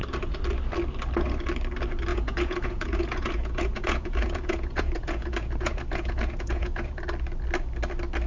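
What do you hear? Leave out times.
Screwdriver loosening a screw in the plastic shell of a Mission TPR launcher: a long run of small, irregular clicks and ticks, with a few louder clicks now and then.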